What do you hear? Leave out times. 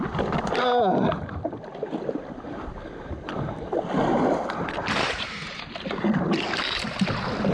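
Kayak paddle strokes splashing and dripping in river water beside the hull.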